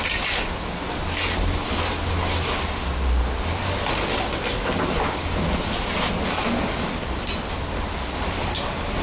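Scattered soft clicks and knocks over a low, steady room rumble: a manual wheelchair being turned and rolled on a hardwood floor, with a dog shifting nearby.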